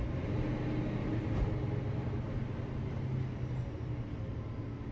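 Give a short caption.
Mercedes-Benz O405GN² articulated bus engine running under way with a steady note.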